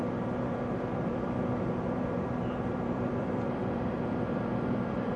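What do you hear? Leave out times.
Steady engine hum at a constant pitch, with no change in speed, like a vehicle engine left idling.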